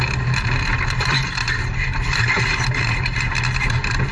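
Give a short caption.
Off-road vehicle engine running steadily at low trail speed, with frequent rattles and knocks as the vehicle crawls over a rocky trail.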